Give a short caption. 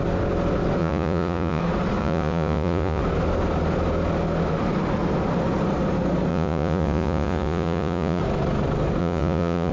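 16 BHP rental go-kart engine running under way at speed.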